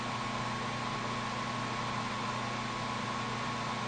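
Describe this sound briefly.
Glassworking bench torch burning steadily: an even rushing hiss over a steady low hum and a thin high tone, with a few faint ticks.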